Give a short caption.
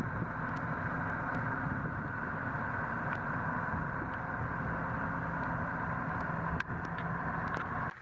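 New Holland combine harvester's diesel engine running steadily.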